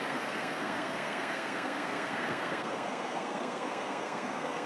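River water rushing over stones, a steady even rush.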